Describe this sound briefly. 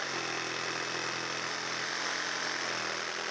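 Ryobi 18V cordless jigsaw running steadily as its reciprocating blade saws through a timber plank.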